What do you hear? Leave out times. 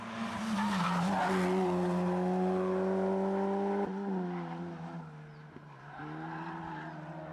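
Rally car engines working hard along a tarmac stage. The engine note climbs and drops again and again as the cars change gear and lift off, with a couple of brief breaks.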